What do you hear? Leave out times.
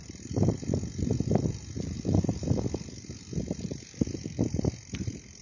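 Bicycle rolling along a cracked asphalt trail. The tyres and handlebars make an uneven, bumpy rumble and rattle, picked up through the handlebar-mounted camera.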